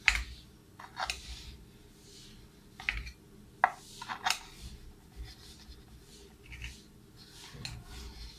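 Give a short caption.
Knife blade cutting through a soft rubber boot on a board: a string of irregular sharp cuts and short scrapes, about a dozen, with uneven gaps between them.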